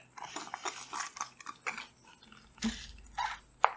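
Close-up crinkling, tearing and clicking as a Maaza drink carton's plastic straw wrapper is bitten open and the straw is worked into the carton, with a low thump about three seconds in.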